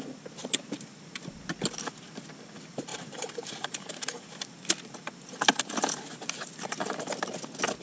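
Irregular clicks, taps and light rattles of hands handling plastic wiring connectors and harness behind the van's dashboard.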